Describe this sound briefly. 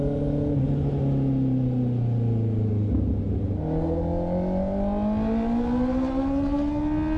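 Honda CB650R's inline four-cylinder engine pulling the bike along, its pitch rising and falling with the throttle.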